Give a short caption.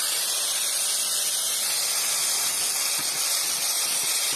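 Old tile cutting disc spinning on a power tool and grinding the teeth of a bandsaw blade.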